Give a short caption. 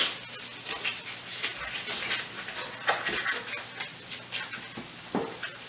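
Dried corn husk rustling and crackling in irregular bursts as hands fold it around a log of corn dough.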